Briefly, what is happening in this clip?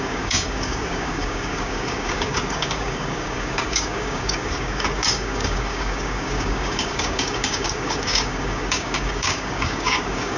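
Scattered small clicks and metallic clinks of a screwdriver, screws and the sheet-metal rear shield of an HP 400 G2 all-in-one PC being handled during disassembly.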